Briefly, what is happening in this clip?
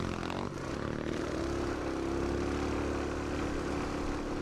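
Small single-cylinder four-stroke dirt bike engines running hard and revving up and down as the bikes ride a dirt trail.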